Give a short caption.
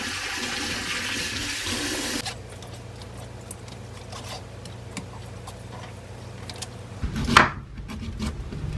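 Kitchen knife cutting a Korean zucchini on a wooden cutting board.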